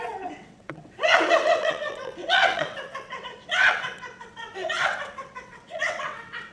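A man laughing hard while being tickled, in repeated loud fits about once a second.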